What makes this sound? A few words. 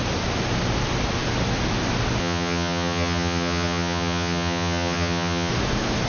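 hiss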